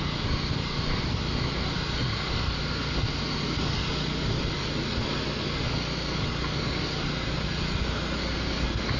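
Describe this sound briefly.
Pressure washer running steadily as it cleans wooden deck boards: a continuous engine drone mixed with the hiss of the spray.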